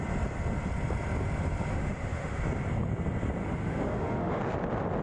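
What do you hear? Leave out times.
Wind buffeting the microphone on a moving motorcycle, over the steady rumble of its engine and tyres on the road.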